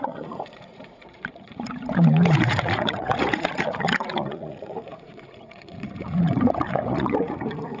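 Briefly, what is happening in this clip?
Scuba diver breathing through a regulator underwater.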